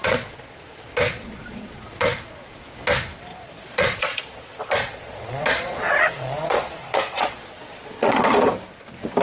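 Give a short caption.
Hand-tool strikes on building work.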